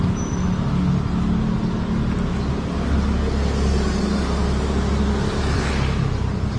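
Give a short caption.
Street traffic: vehicle engines running and passing, a steady low rumble of road noise.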